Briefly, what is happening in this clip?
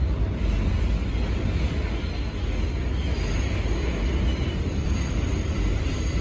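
An R46 New York City subway car running through a tunnel, heard from inside the car: a loud, steady low rumble.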